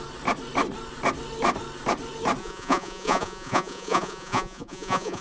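A rhythmic mechanical clatter, sharp strokes about two and a half times a second, over a steady hum.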